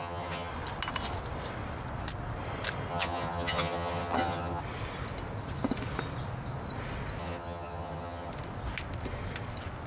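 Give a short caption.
Light clicks and knocks of metal parts being handled as a greased guide bolt and rubber boot are fitted into a brake caliper carrier.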